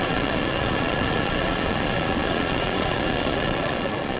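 Steady roar of two Optimus 8R white-gas stove burners. One is being turned down to a low simmer, and the sound eases slightly near the end. A faint tick about three seconds in.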